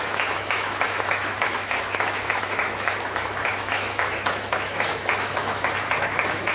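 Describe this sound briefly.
A small group of people clapping their hands in applause, many quick overlapping claps at a steady level.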